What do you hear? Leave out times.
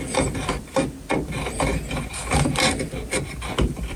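Lever-type can opener of a Mikov Stovka 100-NH-7A pocket knife cutting around the rim of a tin can lid: a faint, irregular run of small clicks and scraping as the blade is levered through the metal step by step, with a few louder clicks now and then.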